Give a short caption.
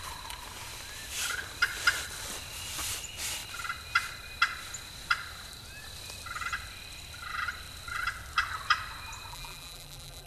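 Osceola wild turkeys gobbling again and again, many short rattling gobbles in quick succession.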